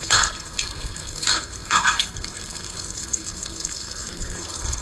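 A serving spoon knocks and scrapes against the frying pan and plate, several sharp clinks in the first two seconds. Under it runs a steady faint hiss of the liver in sour cream sauce simmering in the pan.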